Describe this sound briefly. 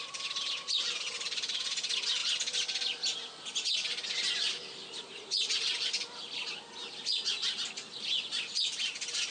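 Small songbirds chirping and singing throughout.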